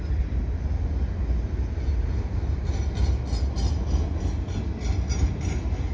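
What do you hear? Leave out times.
Long freight train of empty centerbeam lumber cars rolling past, a steady low rumble.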